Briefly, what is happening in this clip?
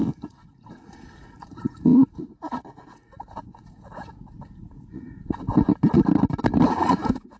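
Water noise picked up by a camera underwater: a muffled low rumble with soft pulses.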